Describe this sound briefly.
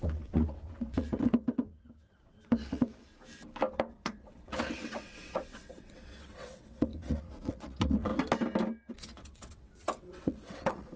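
Irregular clicks, knocks and rubbing of metal gas fittings being handled as the old butane gas regulator is worked loose and unscrewed.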